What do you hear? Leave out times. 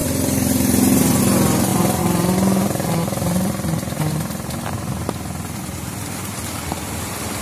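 Strong wind buffeting the microphone in a steady low rumble.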